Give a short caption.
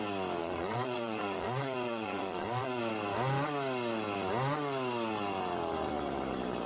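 McCulloch PM 700 two-stroke chainsaw engine idling, its throttle blipped in quick revs.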